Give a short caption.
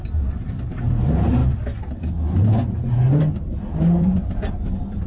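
A homemade electric car built on scrapped electric-vehicle wheels, driving, heard from the driver's seat.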